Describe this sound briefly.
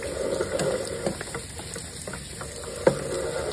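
Sewer inspection camera's push cable being pulled back out of a drain line by hand.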